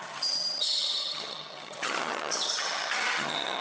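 Squash rally: several sharp hits of racquet on ball and ball against the walls, each echoing in the enclosed court, with sneakers squeaking on the hardwood floor in between.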